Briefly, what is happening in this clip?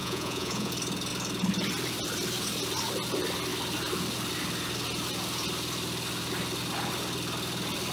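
Corn husker-sheller running under load, driven by a single-cylinder diesel engine at a steady speed.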